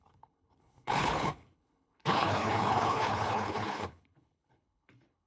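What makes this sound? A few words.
hand blender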